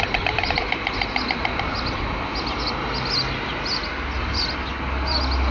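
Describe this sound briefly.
White storks bill-clattering at the nest as one adult relieves the other, the pair's greeting at a nest changeover.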